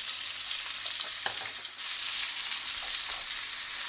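Sliced onions sizzling steadily in hot mustard oil with whole spices in a nonstick frying pan, stirred with a spatula near the end.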